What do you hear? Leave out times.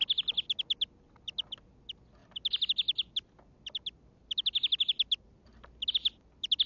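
European greenfinch singing.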